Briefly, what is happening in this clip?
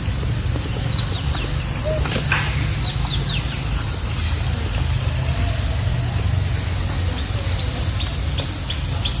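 Steady high-pitched drone of insects calling in the forest.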